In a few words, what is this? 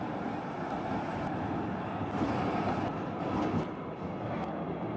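tram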